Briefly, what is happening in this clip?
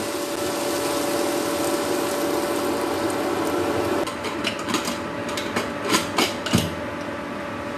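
Metal spoon clinking and scraping in a pressure cooker while stirring spices and vegetables frying in oil, over a steady hum.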